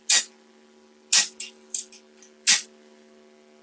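Sharp metallic clicks from a hand driver tightening the clamp bolt of a bicycle front derailleur: three loud clicks about a second apart, with fainter ticks between them.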